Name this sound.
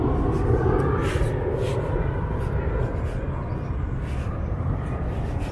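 footsteps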